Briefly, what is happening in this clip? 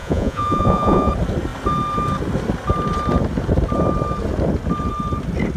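Cat 259D compact track loader reversing.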